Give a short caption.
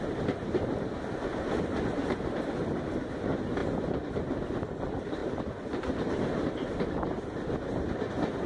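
Railway coaches running at speed along the track, heard from an open carriage window: a steady rumbling rush of wheels on rail, with frequent clicks and knocks as the wheels pass over the rail joints.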